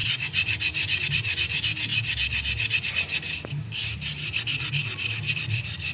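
Sandpaper rubbed by hand around the inside of a Honda Jazz rear brake drum in rapid back-and-forth strokes, cleaning the drum's braking surface; the strokes pause briefly about three seconds in.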